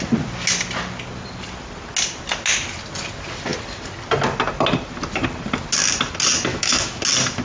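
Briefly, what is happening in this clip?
Hand ratchet clicking as it is swung back and forth on a nut at the brake master cylinder.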